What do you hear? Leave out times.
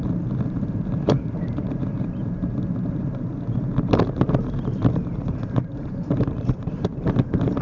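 Steady wind and road rumble on a camera riding along a street.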